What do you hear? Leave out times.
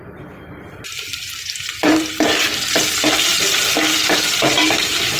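Sliced onions frying in hot oil in a metal pot.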